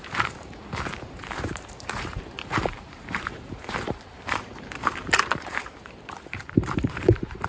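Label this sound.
footsteps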